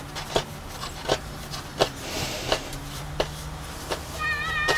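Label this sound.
dough shaping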